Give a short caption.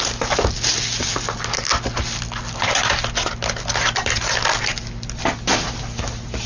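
Cardboard trading-card hobby box being opened and its wrapped card packs handled.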